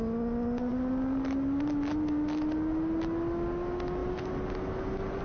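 Motorcycle engine accelerating hard in one gear, its note rising slowly and evenly as the bike gathers speed on a long pull.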